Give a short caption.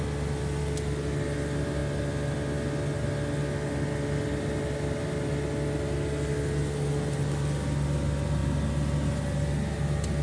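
Steady electrical hum from a working star-delta starter panel that runs a 35 kW pump motor.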